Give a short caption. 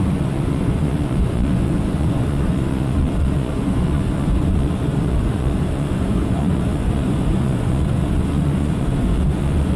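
Steady low rumble of engine and airflow noise inside the cabin of a Boeing 737-700 airliner descending on approach, even and unchanging throughout.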